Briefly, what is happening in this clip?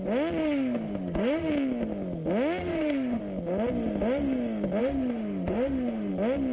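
Honda CBR600 F3's inline-four engine revved in quick repeated blips, with sharp exhaust pops and crackles as the revs fall back: backfiring in the exhaust.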